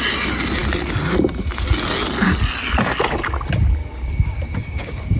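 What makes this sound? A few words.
toy truck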